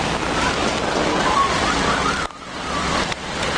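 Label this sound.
rain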